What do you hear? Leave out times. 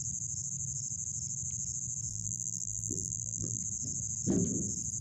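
A steady high-pitched chorus of crickets, with a low hum underneath.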